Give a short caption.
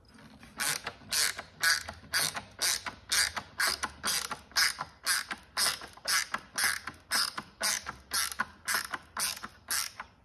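Hand screwdriver driving #8 bronze screws into cedar sole slats.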